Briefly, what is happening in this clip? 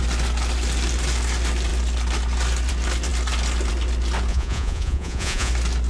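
Plastic packaging crinkling faintly as it is handled, a stream of small irregular crackles.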